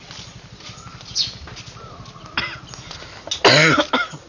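A single loud, harsh cough, short and broken, about three and a half seconds in, over faint bird chirps.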